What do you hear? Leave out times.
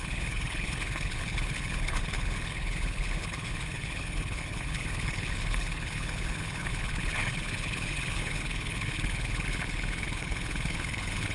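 ATV engine running steadily at an even speed while riding along a dirt trail, with no change in pitch.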